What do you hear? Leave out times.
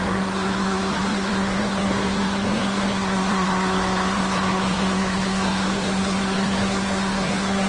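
FX-79 flying wing's electric pusher motor and propeller running in flight, a steady hum over rushing wind noise, heard through the onboard action camera.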